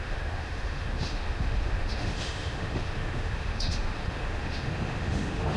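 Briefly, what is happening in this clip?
Low rumble of a KiHa 40 diesel railcar, with its original DMF15HSA engine, drawing near.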